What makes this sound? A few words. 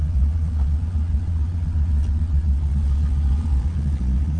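car engine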